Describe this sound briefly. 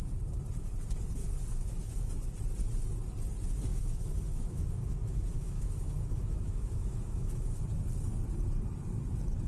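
Steady low rumble of road and engine noise inside a moving car's cabin.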